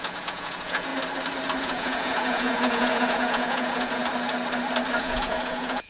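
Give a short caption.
Metal lathe running with the chuck turning and a cutting tool taking a light cut off a water pump impeller's face, with a steady mechanical hum and fine ticking.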